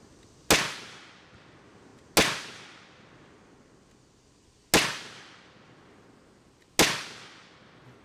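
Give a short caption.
Handgun shots, about fourteen single rounds, each with a short fading echo.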